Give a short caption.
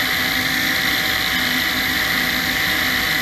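Cordless drill running at a steady speed with a small metal part spinning in its chuck, sanded by hand with sandpaper held against it: an even motor whine over a light sanding hiss.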